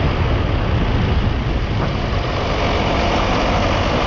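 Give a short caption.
Car driving along at road speed.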